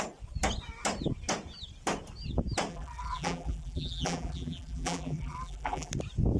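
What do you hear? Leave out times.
Hammer blows driving a nail through a corrugated slate roofing sheet into the timber beneath.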